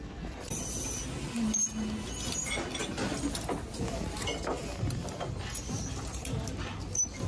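Clothes hangers sliding and clicking along a clothing rack as garments are pushed aside one after another, with two sharper clacks, about two seconds in and near the end.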